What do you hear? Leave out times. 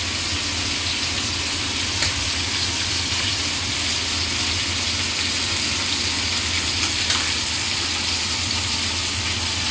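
Chicken thighs frying in an oiled cast-iron skillet: a steady, dense sizzle.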